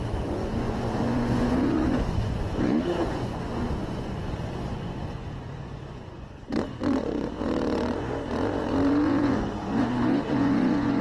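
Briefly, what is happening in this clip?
Dirt bike engine heard from the rider's own bike, revving up and dropping back again and again as it is ridden through the gears, with a few sharp knocks along the way.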